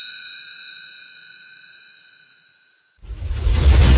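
Chime-like ding from a logo sting, several bright tones ringing and fading away over about two seconds. About three seconds in, a whoosh with a deep low rumble swells in.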